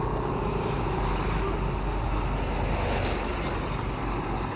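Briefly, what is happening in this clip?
Road traffic.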